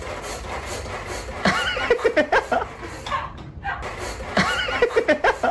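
A person laughing in two short bouts of rapid chuckles, over a steady grinding whir from an electric food chopper.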